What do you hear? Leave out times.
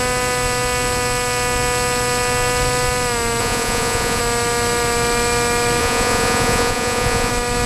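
Model aircraft's motor and propeller heard from close by, from the camera riding on it.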